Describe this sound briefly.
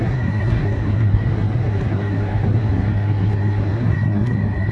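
E5 series Shinkansen running at speed, heard inside the passenger car.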